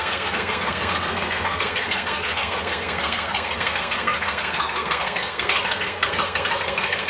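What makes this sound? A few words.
motorcycle engine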